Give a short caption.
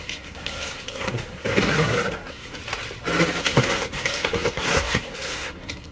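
Packaged craft kits and a cardboard box being rummaged through by hand: rustling in several bursts.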